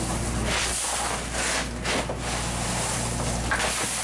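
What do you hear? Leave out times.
Crushed ice being scooped from a plastic barrel and dumped onto fish in a fish box, coming as several short rattling, hissing bursts. Under it the boat's engine drones steadily.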